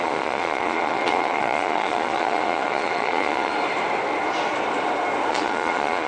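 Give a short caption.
Running noise of a CRH high-speed train at speed, heard inside the passenger cabin: a steady rush with a faint constant hum and a few light ticks.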